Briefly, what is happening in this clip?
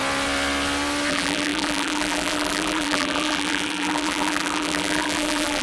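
Lola-Judd LMP2 prototype's V8 race engine heard from inside the cockpit at racing speed.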